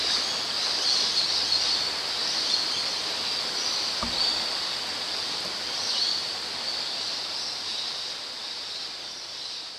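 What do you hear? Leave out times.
Steady rush of creek water running over rocks in a small cascade.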